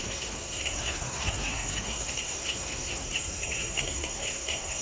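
Night-time insects chirping: short, high-pitched chirps repeating about three or four times a second, over a faint steady high hiss.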